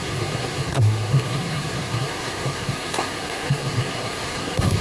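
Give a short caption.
A handful of sharp knocks at irregular intervals over a faint low hum.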